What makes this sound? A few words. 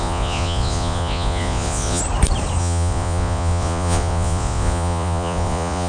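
ambient noise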